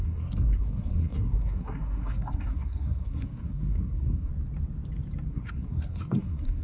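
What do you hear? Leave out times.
Water trickling and dripping as a canoe is paddled.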